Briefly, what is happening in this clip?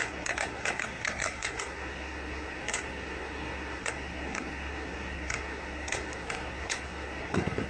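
3x3 Rubik's cube being turned fast by hand: irregular runs of sharp plastic clicks as the layers snap round, over a low steady hum.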